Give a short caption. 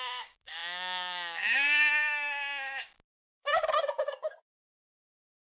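Short animal calls.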